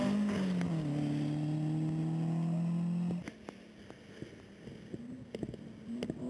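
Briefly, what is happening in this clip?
Rally car engines revving hard as one car after another accelerates flat out, each engine climbing in pitch through the gears. There are several separate passes, each cut off abruptly.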